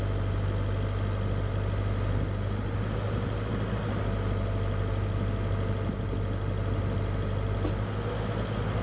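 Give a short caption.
Volvo BL70 backhoe's 4-litre four-cylinder diesel engine running steadily.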